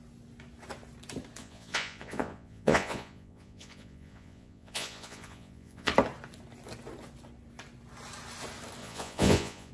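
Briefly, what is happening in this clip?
Knife cutting raw chicken breast on a plastic cutting board: irregular sharp knocks of the blade against the board.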